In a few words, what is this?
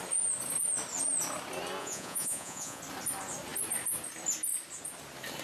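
hummingbird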